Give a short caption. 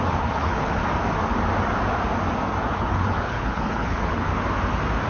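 Road traffic: a steady wash of car and tyre noise, swelling and fading several times as vehicles pass.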